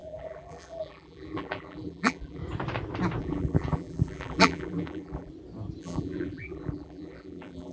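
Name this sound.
goose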